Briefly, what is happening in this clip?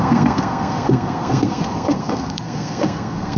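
Leather gloves creaking and squeaking in short, irregular bursts as they grip and rub the steering wheel, over a steady background hum.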